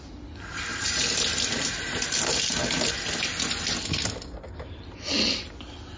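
Kitchen faucet running into a stainless steel sink as eyeglasses are rinsed under the stream. The water comes on about half a second in, runs for nearly four seconds and is shut off, and a brief swish follows about a second later.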